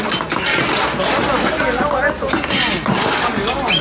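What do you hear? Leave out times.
Background chatter of a busy bar, with frequent short knocks and clinks from work on the counter.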